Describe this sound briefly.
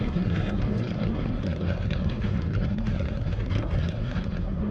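Wind buffeting the microphone of a camera carried on a moving bike, over steady rolling road noise, with a few small clicks scattered through.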